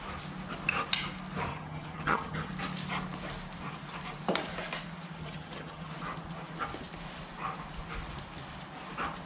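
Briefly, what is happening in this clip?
Black Labrador retriever playing on a concrete floor: scattered light taps and clicks of claws and a hockey stick on the concrete, with short whimpers from the dog. A steady low hum runs underneath.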